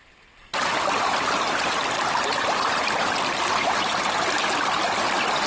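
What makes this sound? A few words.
river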